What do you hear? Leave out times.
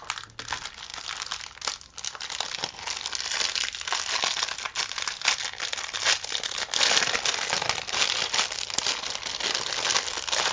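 Thin plastic packaging crinkling and rustling as it is handled and opened, a continuous run of small crackles.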